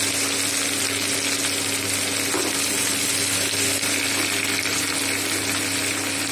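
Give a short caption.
Sliced onions sizzling in hot oil in an aluminium kadhai, stirred with a steel spoon that clicks and scrapes against the pan now and then, over a low steady hum.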